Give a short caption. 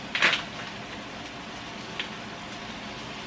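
Steady, low sizzle of minced meat and diced vegetables frying in a wok on a gas hob. Over it come a few sharp crackles and clicks of a plastic tray of crab meat being opened and handled.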